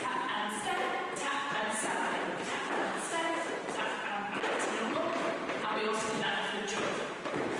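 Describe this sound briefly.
Shoes stepping, tapping and thudding on a wooden dance floor in irregular Charleston footwork, with a person's voice heard throughout.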